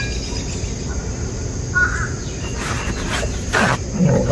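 Crickets chirring steadily in the background, with a short bird chirp about two seconds in and a few brief rustles and a short low call near the end.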